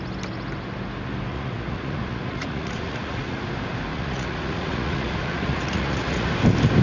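Diesel locomotives of a passing freight train, a steady engine drone that slowly grows louder, swelling into a louder low rumble near the end.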